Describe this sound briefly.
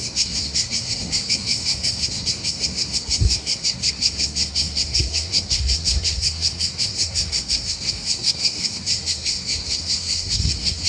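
Insects chirping in a steady, fast-pulsing high trill, with a few faint low thumps.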